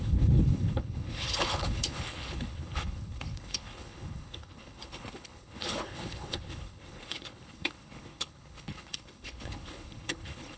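Light handling noise from a wheel speed sensor cable being routed and pressed into its plastic clips by a gloved hand: scattered small clicks and a few short rustles.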